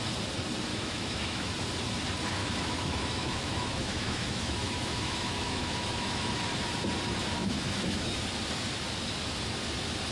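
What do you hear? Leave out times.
Steady, even rush of noise heard inside an express coach cruising on a rain-soaked highway: tyres on the wet road, rain and the engine blending together, with a few brief low thumps.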